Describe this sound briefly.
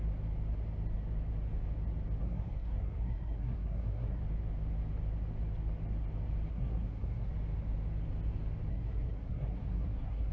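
Volvo FH 460 truck cruising steadily at motorway speed, heard inside the cab: a constant low drone from its 13-litre six-cylinder diesel, together with tyre and road noise.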